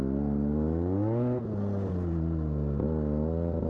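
Benelli 300 motorcycle engine revving up and down under load while riding off-road: the revs climb, drop briefly about one and a half seconds in, dip again near the three-second mark and pick back up.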